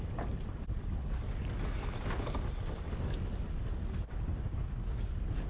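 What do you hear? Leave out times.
Wind rumbling on the microphone at sea aboard a small boat.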